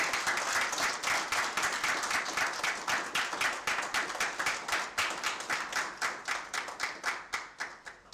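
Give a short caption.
Audience applauding.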